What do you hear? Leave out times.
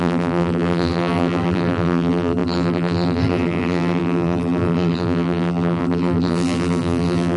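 Bombardier R62A subway train approaching along the track: a loud, steady rumble of wheels on rail.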